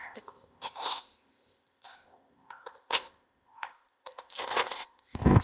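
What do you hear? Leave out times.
Plastic Hess toy truck being handled and set down on a tile floor: scattered clicks and knocks with short rattling bursts.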